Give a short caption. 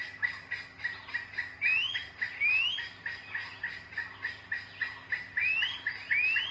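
Woodpecker nestlings begging from a tree nest hole.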